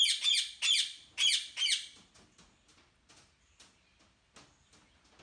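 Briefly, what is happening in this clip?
Indian ringneck parakeet calling.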